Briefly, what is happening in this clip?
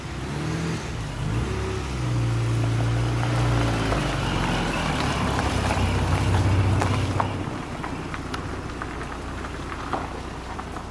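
VW Golf GTI 16V Mk2's 1.8-litre four-cylinder engine running.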